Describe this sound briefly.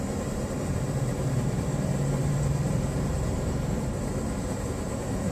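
Kerosene pressure stove (Primus-type babour) burning: the pressurised burner gives a steady, even rushing hiss.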